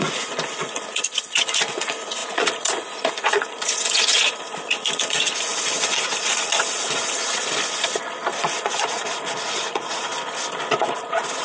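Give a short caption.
Cloth scrubbing and wiping along the top of kitchen cabinets, with many small knocks and taps scattered throughout.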